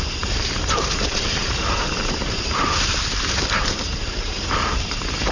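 Commencal Meta HT hardtail mountain bike coasting downhill: the rear hub's freewheel ratchet buzzing, with chain and frame rattling over the trail and a steady low wind rumble on the microphone.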